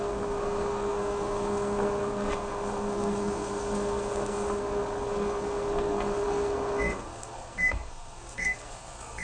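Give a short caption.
Microwave oven running with a steady hum while it heats a bowl of chocolate chips.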